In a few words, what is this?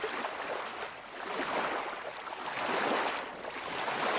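ocean waves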